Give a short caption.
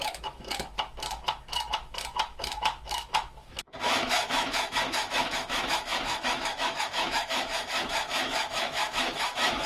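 Hand hacksaw cutting plumbing pipe in fast, even back-and-forth strokes.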